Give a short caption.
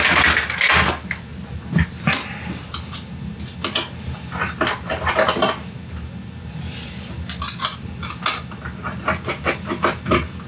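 Mostly near silence, broken by faint, scattered clicks and small taps: tiny screws and a precision screwdriver being handled and driven into an mSATA-to-IDE adapter board.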